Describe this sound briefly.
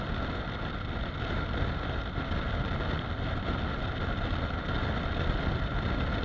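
Honda CRF250 Rally's single-cylinder engine running steadily at highway cruising speed, under a constant rush of wind on the microphone.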